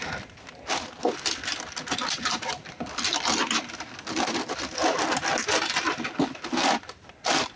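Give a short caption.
Parchment paper being pulled off its roll and smoothed flat by hand, crinkling and rustling in irregular bursts.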